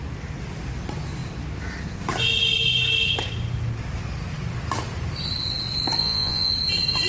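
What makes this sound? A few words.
badminton racket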